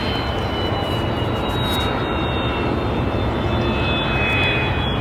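Airliner engines running: a steady rush with several high whines slowly falling in pitch.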